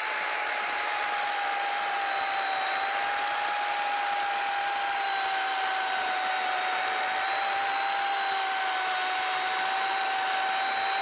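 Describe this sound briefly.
Corded electric chainsaw running continuously at full speed with a steady high whine.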